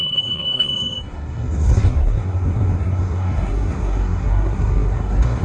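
A steady high-pitched warning tone sounds in the cab and cuts off about a second in, then the tractor's engine starts and runs steadily, heard from inside the cab.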